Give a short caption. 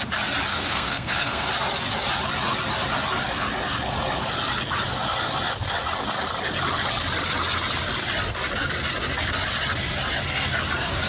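Pressure-washer jet spraying onto weathered wooden fence boards: a steady hiss of high-pressure water with a few very brief breaks. It is the rinse that strips off the gray, sun-decomposed wood fibers.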